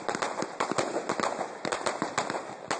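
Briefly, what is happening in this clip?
Fireworks going off in rapid succession: a dense run of crackling pops and bangs.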